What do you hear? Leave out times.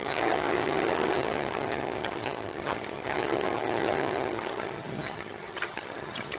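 A dove cooing.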